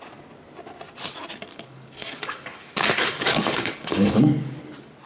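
Rustling and crinkling of a folded paper Kinder Surprise leaflet being handled and turned over. It is faint at first and turns into a loud, crisp crackle from about two and a half seconds in, dying away after about a second and a half.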